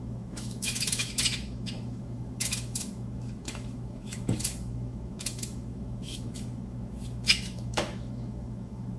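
Scattered light clicks and ticks of toothpicks and a plastic toothpick holder being handled on a cutting board while toothpicks are pinned into stuffed eggplant, over a steady low hum.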